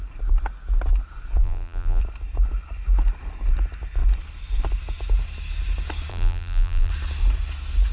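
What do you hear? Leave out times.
Low, irregular thumping from a body-worn camera being jostled and buffeted by wind as a person walks a dirt road, with scattered footstep crunches.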